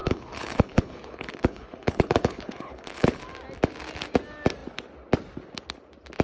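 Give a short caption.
Many aerial fireworks going off at once.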